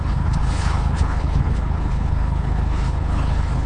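Car engine idling steadily, heard from inside the cabin, with a few faint clicks.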